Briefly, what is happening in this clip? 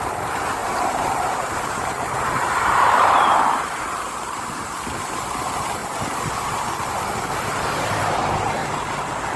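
Motor vehicles passing on the road alongside a moving bicycle, over a steady rush of wind and road noise.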